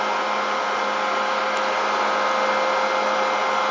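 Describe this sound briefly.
Cooling fan running steadily: an even rush of air with a few steady hum tones in it.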